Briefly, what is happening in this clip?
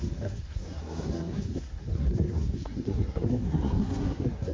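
Cattle mooing.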